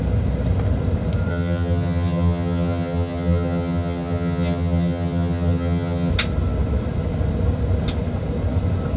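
Steady low rumble inside the cabin of a Boeing 777-300ER on the ground, with a few sharp clicks, the loudest about six seconds in.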